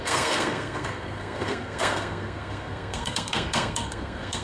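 Metal diesel injection pump parts and hand tools handled on a workbench: a short scrape soon after the start, a sharp clank about one and a half seconds in, then a quick run of light metallic clicks and taps.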